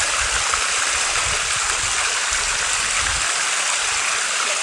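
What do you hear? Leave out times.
Steady rush of a creek running over rocks.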